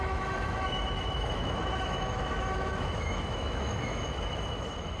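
Seoul subway Line 4 train running, heard from inside the car: a steady low rumble with high whining tones. Several of the whining tones die away about three seconds in as the train passes through the section where the power supply switches and the cabin lights go out. One higher whine holds on, and the overall sound eases down near the end.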